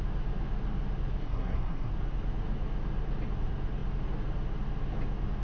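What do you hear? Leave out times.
Isuzu Erga city bus's diesel engine idling steadily, heard from the driver's seat, with a few faint clicks.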